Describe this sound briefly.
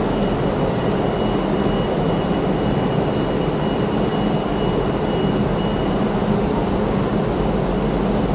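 Steady mechanical hum and rush of a funicular railway station.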